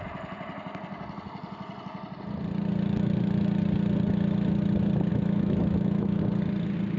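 Small wooden boat's engine running with a steady pulsing beat, heard at a distance at first; about two and a half seconds in it becomes much louder and steadier, heard from on board the boat.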